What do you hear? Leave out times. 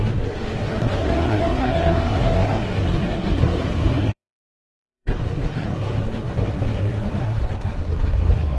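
Motorcycle engine running on the move.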